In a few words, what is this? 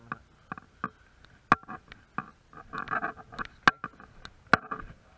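footsteps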